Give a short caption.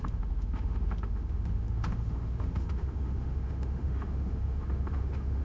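A vehicle's engine running low and steady at crawling speed, heard from inside the cab, with frequent light clicks and rattles as it rolls along a dirt track.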